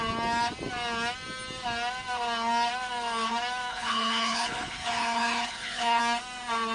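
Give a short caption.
Handheld power tool running against wooden hull planking, its motor whine wavering in pitch as it loads and unloads.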